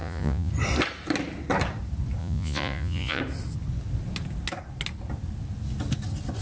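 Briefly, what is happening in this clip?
Irregular clicks, knocks and scrapes of hands and a tool working the plastic underbody panel and its fasteners loose beneath a Toyota Prius, over a steady low hum.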